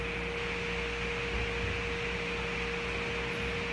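A steady mechanical hum with hiss and one constant tone, like a running fan.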